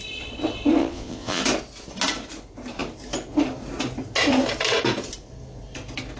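Aluminium pressure cooker lid being unlocked, lifted off and set down: a series of metal clanks and scrapes, the loudest about a second in and again around four to four and a half seconds in.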